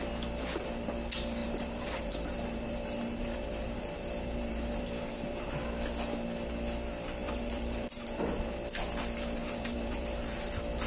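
A steady electrical hum in a small room, with a few faint clicks and taps as food is eaten by hand from a plate, the clearest about a second in and again around eight and nine seconds.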